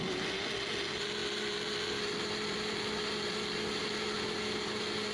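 Magic Bullet personal blender motor switched on abruptly and running steadily with a constant hum, blending water with sugar, mint leaves and lemon juice into a frothy drink.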